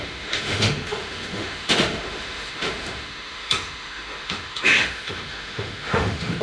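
Metal tongs knocking, clinking and scraping in a charcoal grill's fire basket as the coals are moved, in irregular short knocks and scrapes.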